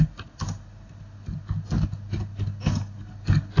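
Computer keyboard typing: an irregular run of keystroke clicks as a sentence is typed.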